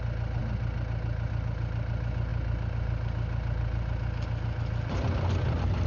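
Safari jeep engine idling steadily; about four and a half seconds in it gives way to a louder, rougher rumble with scattered knocks and rattles as the jeep gets moving.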